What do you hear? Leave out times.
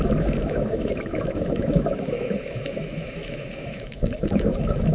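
Underwater ambience picked up by a submerged camera.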